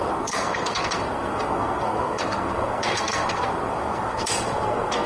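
Irregular light metallic clicks and clinks of bolts being threaded by hand through a strut tower bar bracket onto the strut tower, with one sharper clink about four seconds in.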